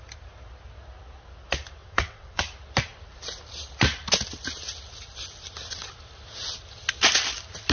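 Hatchet splitting firewood on a wooden chopping stump: a piece of wood stuck on the blade is struck down onto the block again and again. Sharp knocks come about two and a half times a second from about one and a half seconds in, the loudest near the middle. Then there is a short, noisier patch and one more sharp knock near the end.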